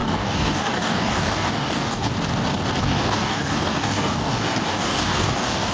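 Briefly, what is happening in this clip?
Steady, heavy rain in a thunderstorm: a dense, even hiss that hardly changes in loudness.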